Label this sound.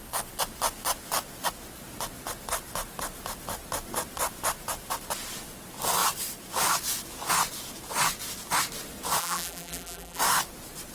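pen on paper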